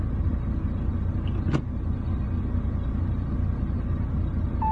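Loaded dump truck's diesel engine running with a steady low rumble under load as it climbs a steep grade, with one sharp click about one and a half seconds in.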